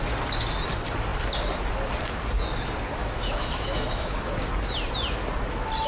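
Birds chirping and singing in short high notes and quick sweeps over quiet woodland ambience, with a few faint ticks.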